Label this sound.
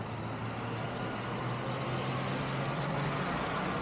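traffic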